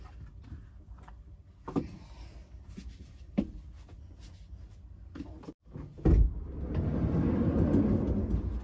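A camper van's sliding side door unlatching with a loud clunk, then rolling open along its track for about two seconds. A few light knocks and clicks of handling come before it.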